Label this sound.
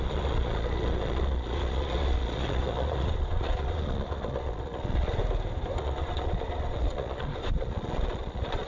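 motorcycle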